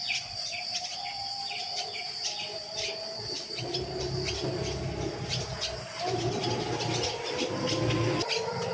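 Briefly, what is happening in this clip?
Swallows twittering: many short, high chirps in quick succession.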